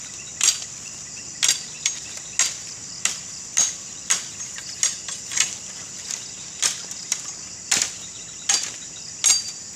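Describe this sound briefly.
Machete chopping at a bamboo pole.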